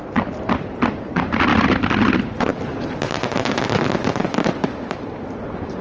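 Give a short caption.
A barrage of fireworks shells bursting over the water.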